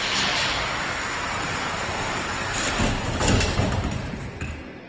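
Several Hot Wheels die-cast cars rolling down a multi-lane plastic drag-strip track, a steady rolling rattle that grows louder. About three to four seconds in it peaks in a clatter of knocks as the cars reach the bottom of the track, then fades.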